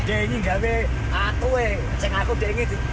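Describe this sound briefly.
People talking inside a moving car's cabin over a steady low rumble of road and engine noise.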